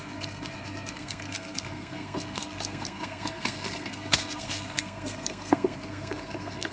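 Instant coffee, sugar and a little water being shaken hard in a lidded glass jar: faint, rapid sloshing and clicking, with a few sharper knocks. The shaking dissolves the sugar and whips the coffee into a foam.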